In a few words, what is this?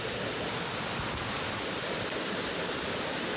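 stream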